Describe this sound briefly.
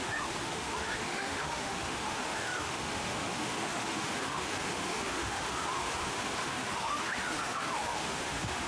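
Small waves breaking and washing through the shallows in a steady rush of surf.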